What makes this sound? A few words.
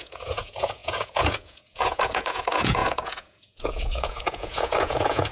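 vacuum cleaner; screwdriver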